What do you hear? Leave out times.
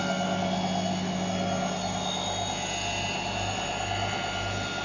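Whirlpool FL 5065 front-loading washing machine on its 600 rpm spin: steady motor whine over a pulsing low drum hum.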